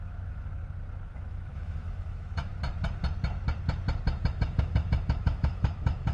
demolition of a logistics company, excavator with mounted jackhammer demolishes building elements
april 29, 2014